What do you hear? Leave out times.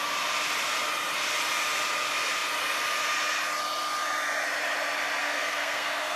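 Handheld Revlon hair dryer running steadily, blowing air onto wet acrylic paint: a constant rush of air with a steady hum and whine.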